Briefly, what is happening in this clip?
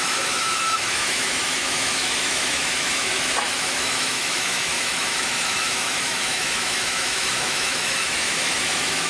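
Sawmill band saw running steadily and ripping red meranti hardwood planks into smaller lumber, a loud, even machine noise with no breaks.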